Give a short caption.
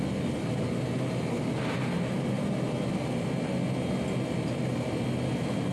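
Denyo diesel generator set running steadily with an even drone.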